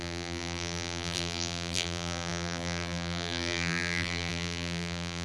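Street traffic noise: a steady low rumble of motor vehicles running nearby, swelling briefly about four seconds in, with a couple of light clicks near the start.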